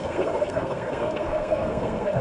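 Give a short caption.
Scuba diver breathing through a regulator, heard underwater.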